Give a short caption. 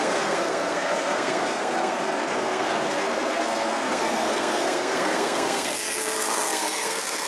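Pack of Pro Late Model stock cars' V8 engines running at racing speed, a continuous drone from the field. Cars pass close several times, each pass falling in pitch as it goes by.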